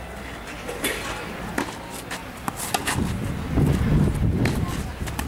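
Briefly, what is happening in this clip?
Tennis balls struck by racquets in a clay-court rally.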